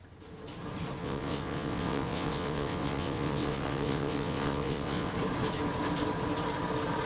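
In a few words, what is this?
lathe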